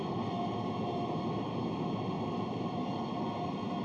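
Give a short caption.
Large indoor crowd cheering and shouting in one steady, loud roar, with a faint held tone underneath.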